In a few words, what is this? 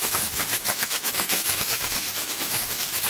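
wood lathe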